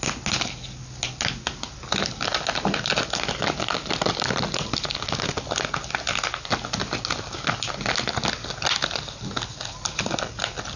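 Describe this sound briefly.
Long acrylic fingernails tapping and pressing a thin clear plastic blister sheet, crinkling it in a dense, irregular stream of crackles and clicks.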